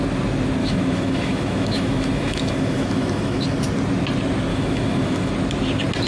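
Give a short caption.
Small clicks of a Suunto sports watch's side buttons being pressed to scroll through its menus.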